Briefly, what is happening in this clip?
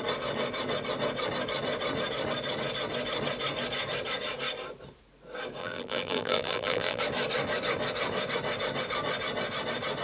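Sharpening abrasive rubbing steadily along a steel knife's edge, grinding the edge bevel.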